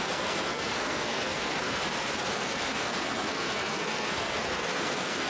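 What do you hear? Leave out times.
Waterfall pouring into a rocky pool.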